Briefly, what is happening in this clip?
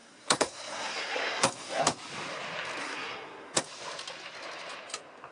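A ragged series of rifle shots, about nine in all.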